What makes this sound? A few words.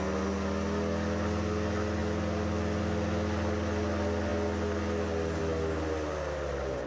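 paramotor engine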